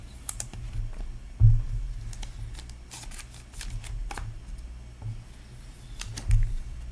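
Trading card and clear plastic card holder being handled, the card slid into the holder, with light scratchy slides and clicks. Two soft thumps, about two seconds in and near the end.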